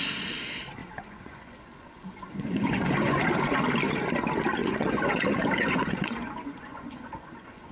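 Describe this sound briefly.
Scuba diver breathing through a regulator.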